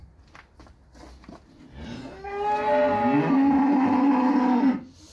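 A cow mooing once, a long call of about three seconds that starts about one and a half seconds in, its pitch dropping partway through.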